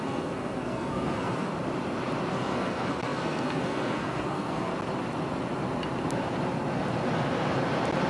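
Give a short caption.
Steady rumble of a vehicle driving slowly, an even noise of road and engine with no break, and a few faint clicks scattered through it.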